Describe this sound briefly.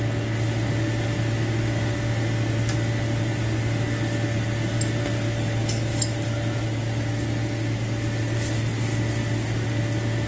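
A flatbed tow truck's engine running steadily with a low, even hum.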